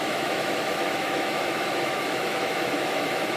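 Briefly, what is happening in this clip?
Steady fan noise with a faint whine running under it.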